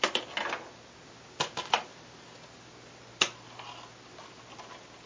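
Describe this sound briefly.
Irregular sharp clicks and taps.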